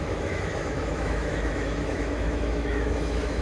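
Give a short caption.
Diesel multiple-unit passenger train approaching on curved track: a low, steady diesel engine hum that slowly grows louder.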